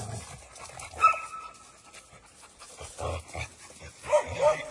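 A group of dogs panting, with a few short whines.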